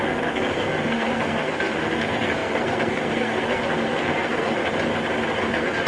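A 3D-printed plastic planetary gearbox driven by a brushless motor runs at a steady speed, with its plastic gear teeth meshing in an even whirring grind over a steady low hum. The motor is making 28 turns for one turn of the output.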